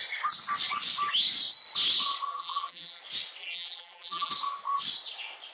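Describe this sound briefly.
Birds chirping: many quick, short chirps and whistled glides.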